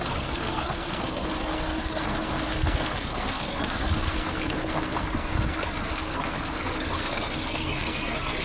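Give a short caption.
Water from a cast-iron fountain spout pouring steadily into a stone trough and splashing, with a steady low hum underneath.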